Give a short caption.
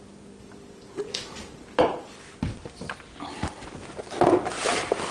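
Irregular knocks and clatter of hard objects being shifted and set down on a wooden workbench.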